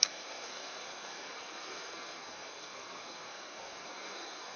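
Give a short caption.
Sharp, sparse clicks of a metal hose-end clamp and screwdriver being handled.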